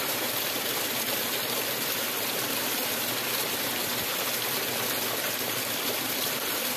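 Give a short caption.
A shallow stream running over rocks, a steady rush and babble of water that does not change.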